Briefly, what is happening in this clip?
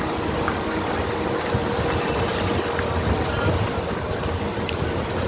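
Moving bus heard from a seat by the open window: a steady engine drone and road rumble, with wind buffeting the microphone and a faint steady whine running underneath.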